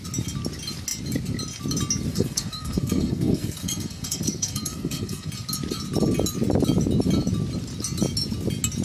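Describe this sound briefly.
Water buffalo grazing close by: a dense, uneven run of low crunching and tearing as they crop rice stubble, louder in stretches, with a faint thin tone coming and going above it.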